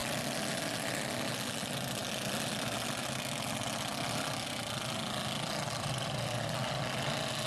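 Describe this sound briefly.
Several small racing go-kart engines running together, a loud, steady drone.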